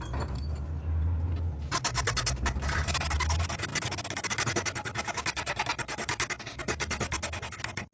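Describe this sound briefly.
A flat hand file rasps across a small part clamped in a bench vise.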